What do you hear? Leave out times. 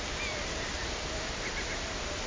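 Steady rush of river water.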